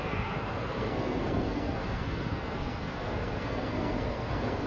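Steady machinery drone of a running milking parlor, an even noise with no clear rhythm or sudden events.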